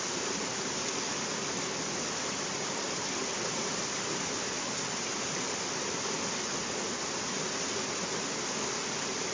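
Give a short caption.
Stream rushing and cascading over boulders and rock ledges: a steady, unbroken hiss of moving water, brightest in its upper range.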